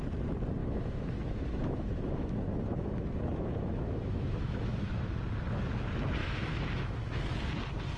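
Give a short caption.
Steady low rumble of a moving vehicle with wind buffeting the microphone.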